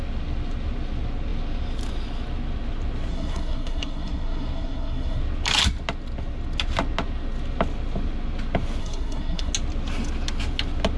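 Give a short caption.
Metallic clicks and clacks of an M1 Garand's action being worked by hand as the rifle is unloaded.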